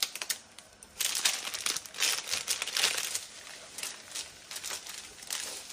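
Crinkling and rustling of a plastic wrapper and disposable plastic gloves as a piece of leftover cheese is unwrapped and crumbled by hand into a bowl: irregular crackles, sparse at first and much busier from about a second in.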